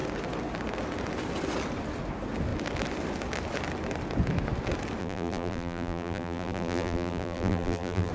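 Steady rushing outdoor noise with many small crackles throughout.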